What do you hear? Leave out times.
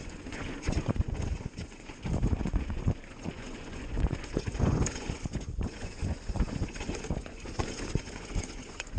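Mountain bike descending a rough dirt trail: tyres crunching over dirt and stones, and the bike rattling and knocking over bumps, with wind buffeting the microphone.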